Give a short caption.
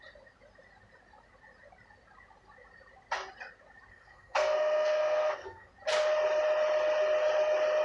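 A machine running with a steady whir and one steady tone.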